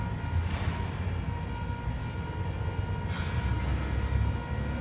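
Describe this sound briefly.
Steady low background rumble of room noise with a faint constant hum.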